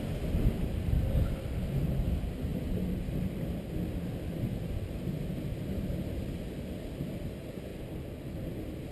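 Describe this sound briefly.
Inline skate wheels rolling on a concrete parking-garage floor.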